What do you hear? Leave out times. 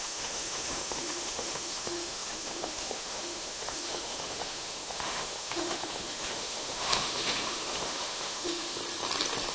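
Potato sticks frying in hot rice bran oil in a pan.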